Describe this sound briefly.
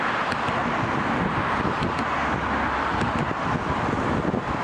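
Wind buffeting the microphone over a steady low rumble of vehicles, with no distinct clanks or horns standing out.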